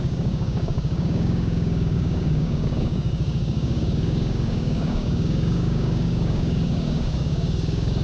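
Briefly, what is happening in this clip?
Motorcycle riding along the road, its engine running under a continuous low rumble of road and wind noise.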